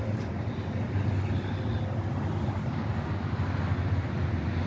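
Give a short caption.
Steady low rumble of road traffic, with faint short high chirps now and then.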